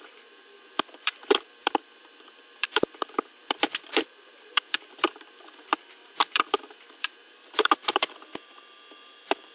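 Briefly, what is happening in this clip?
Computer keyboard keys clicking as code is typed, in uneven runs of keystrokes with short pauses between them.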